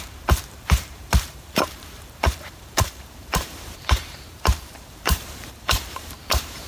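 Hatchet chopping into a piece of wood to shape it: a steady run of sharp, evenly spaced strokes, about two a second.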